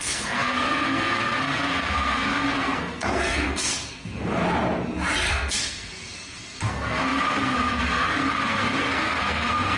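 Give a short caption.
CNC router with an HSD 9 kW spindle working through an automatic tool-change test with its pop-up 16-tool magazine: steady running with a thin whine, while the servo-driven axes move with rising and falling whirs.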